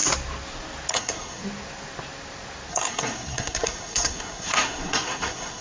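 Computer keyboard and mouse clicks: a scattered handful of short, sharp clicks, several in quick pairs, as dimension numbers are typed in and entered.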